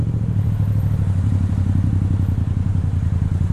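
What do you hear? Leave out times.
A Yamaha MT-07's parallel-twin engine running at low revs as the motorcycle creeps between stopped cars.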